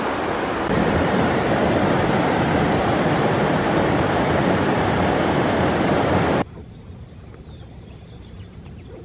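River water rushing over a rocky riffle, a steady rush that grows louder about half a second in. It cuts off abruptly about two-thirds of the way through, leaving a much quieter outdoor background with a few faint high chirps.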